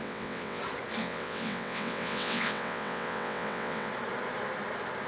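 Honeybee swarm buzzing steadily as it is hived, the bees walking into the hive box behind their queen. A few brief rustles and one sharper click come in the first half.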